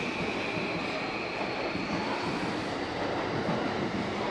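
Steady rail noise at a station platform: the running rumble of trains with a faint high whine, and no clear speech.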